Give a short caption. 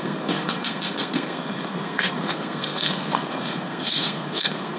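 A scattered series of faint short clicks and brief scratchy scrapes.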